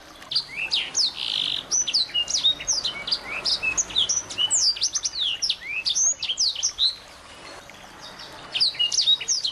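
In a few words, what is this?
songbird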